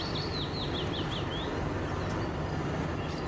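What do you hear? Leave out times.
Diesel engines of two Komatsu crawler bulldozers running steadily under load as they push dirt, a continuous low drone.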